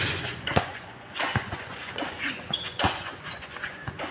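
Basketball bouncing on a concrete court as it is dribbled: a few sharp, separate thumps about a second apart, with players' voices in the background.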